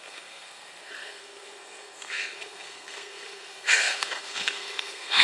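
A person moving and handling things right at the microphone: two short, noisy bursts about three and a half and five seconds in. Faint bird chirps and a faint steady hum lie underneath.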